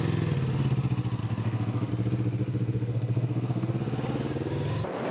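Kawasaki Ninja 650 parallel-twin motorcycle engine running as the rider pulls away, its pitch rising slightly at first and then holding steady. The sound breaks off abruptly near the end.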